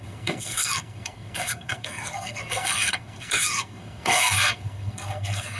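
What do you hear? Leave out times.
Metal spoon stirring oatmeal in milk in a stainless steel saucepan.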